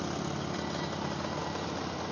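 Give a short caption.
Diesel engine of a heavily loaded FAW JH6 tractor-trailer pulling slowly up a bend under a cast-iron load.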